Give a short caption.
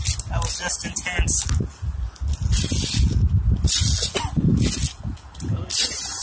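Electric motor and gearbox of a cheap HB 1/10 scale RC rock crawler whining as it climbs out of a crack in dry dirt, with irregular knocks and scrapes of tyres and crumbling earth.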